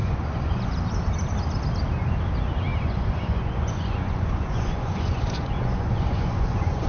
Washington Park, South Doctor Martin Luther King Junior Drive, Chicago, IL, USA - Summer Walk 1
Recorded with Zoom H2. Interactive walk through Washington Pk. Exploring the textures and rhythm of twigs bark and leaves.